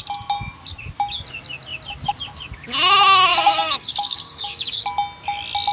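A sheep or goat-like bleat: one loud, quavering call lasting about a second, about two and a half seconds in. Around it, birds sing and chirp continuously, with quick high sweeps and short repeated notes.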